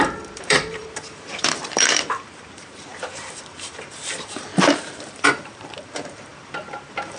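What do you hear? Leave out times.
Scattered metal clinks and knocks of hand tools and the rear brake caliper as it is unbolted and worked off its mount.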